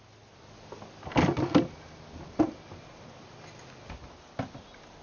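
A Boeing 727's passenger cabin door being unlatched and swung open from inside: a cluster of heavy metal clunks about one and a half seconds in, a sharp knock about a second later, and one smaller knock near the end.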